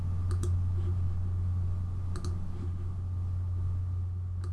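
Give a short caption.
Computer mouse button clicks.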